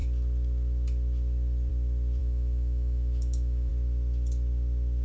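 Steady low electrical hum on the recording, with a few faint computer mouse clicks spread through it.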